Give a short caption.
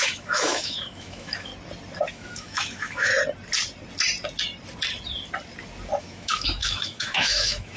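Close-miked slurping and wet chewing of instant noodles in spicy broth: quick irregular slurps and mouth sounds, some with a brief whistle.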